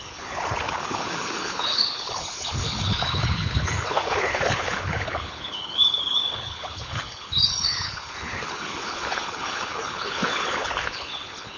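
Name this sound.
river waves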